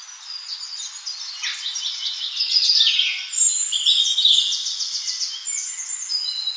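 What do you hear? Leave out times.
Several songbirds singing at once: high-pitched songs of rapid trills and chirps that come and go, with short lulls between them.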